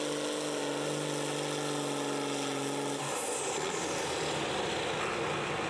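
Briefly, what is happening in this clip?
John Deere farm tractor's diesel engine pulling a weight-transfer sled.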